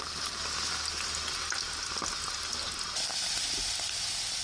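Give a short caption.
Curry leaves frying in hot oil, a loud sizzle with many small crackles.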